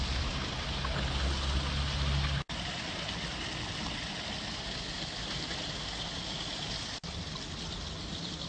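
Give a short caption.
Steady rush of water running at a canal lock.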